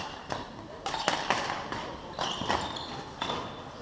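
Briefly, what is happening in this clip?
Badminton rackets striking shuttlecocks in a rally.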